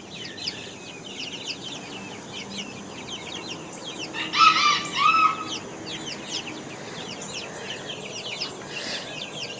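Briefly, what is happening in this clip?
Silkie chicks peeping, a steady run of short falling chirps.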